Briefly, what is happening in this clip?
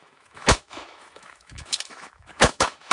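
Rapid semi-automatic pistol fire.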